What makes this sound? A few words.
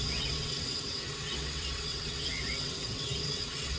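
angle grinder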